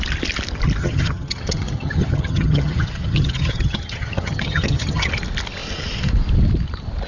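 Wind buffeting the microphone in uneven gusts, over small waves lapping and splashing close by with many irregular little slaps.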